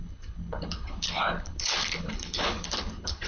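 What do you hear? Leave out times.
A trading card pack being torn open and its cards handled: short crinkling rustles of the wrapper and scattered sharp clicks, with several louder crinkles spread through.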